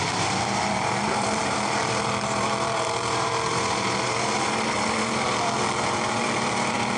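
Several demolition derby cars' engines running hard together, a steady loud din, as the cars push against one another under load.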